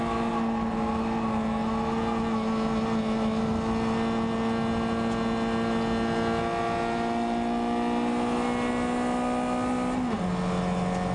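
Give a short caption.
Small-class race car's engine, heard from inside the cabin, running hard at high revs in a steady drone.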